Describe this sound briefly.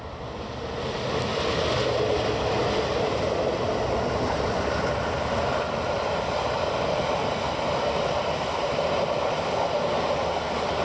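TranzAlpine passenger train passing close by.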